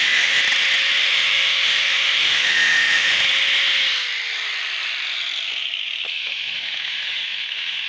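Electric angle grinder with an abrasive disc running on the edge of an aluminium strip with a loud, steady hiss. About three and a half seconds in it is switched off, and its whine falls in pitch as the disc spins down, leaving a quieter hiss.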